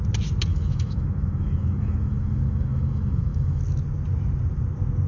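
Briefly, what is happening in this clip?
Steady low rumble.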